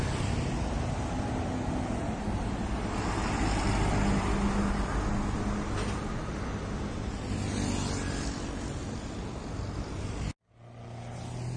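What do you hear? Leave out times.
Diesel lorries and cars passing on a highway, their engines rising and falling as each goes by, over steady tyre and traffic noise.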